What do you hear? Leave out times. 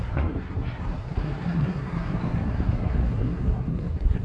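Outboard boat motors running steadily at trolling speed, a continuous low rumble, with wind buffeting the microphone in uneven gusts.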